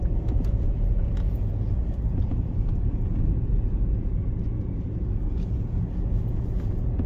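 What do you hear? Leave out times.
A four-wheel-drive car driving along a sandy bush track, heard from inside the cabin: a steady low rumble of engine and tyres with faint scattered knocks and rattles.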